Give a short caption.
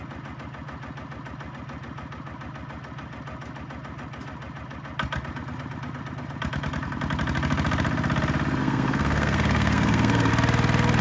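Single-cylinder diesel engine of a HINOTA walking tractor idling steadily, with a few faint clicks.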